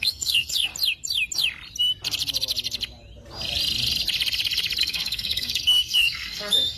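Domestic canary singing. It gives a quick run of downward-sweeping notes, breaks off briefly about two and a half seconds in, then goes into a long fast rolling trill, with a few short clear whistled notes near the end.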